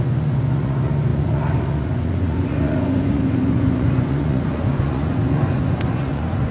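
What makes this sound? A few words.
car engine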